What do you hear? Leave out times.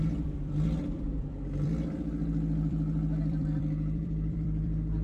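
An engine running nearby.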